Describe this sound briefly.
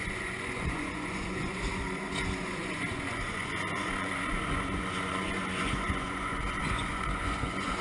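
Helicopter hovering overhead while carrying a slung load on a long line: a steady rotor and turbine drone.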